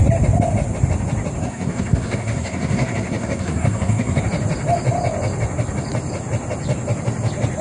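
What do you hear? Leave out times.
A village dog panting steadily and rapidly.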